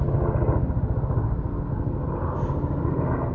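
Helicopter flying past, heard as a low, steady drone.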